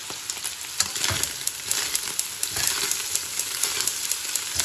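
Dried lotia fish (Bombay duck) sizzling as it fries in oil in a nonstick pan, stirred with a metal fork that clicks and scrapes against the pan. The sizzle gets a little busier about a second in.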